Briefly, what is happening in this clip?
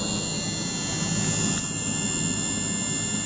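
Ultrasonic cleaning bath running with a small water-circulation pump: a steady hiss carrying several high, thin whining tones over a low hum.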